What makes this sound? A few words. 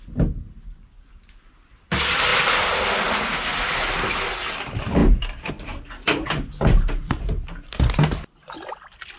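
pouring water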